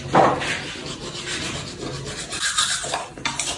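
Toothbrush scrubbing against teeth: someone brushing their teeth, a soft, uneven scratchy rubbing, with one short louder sound about half a second in.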